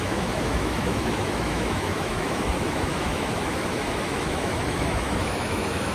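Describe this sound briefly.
Shallow mountain river rushing steadily over rocks and rapids.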